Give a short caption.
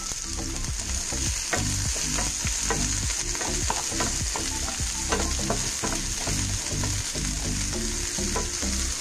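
Chopped small onions sizzling steadily in hot oil in a non-stick pan, with frequent short clicks and scrapes of a wooden spatula stirring them as they sauté.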